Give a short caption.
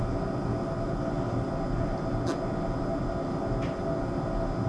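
Steady machine hum made of several held tones at once.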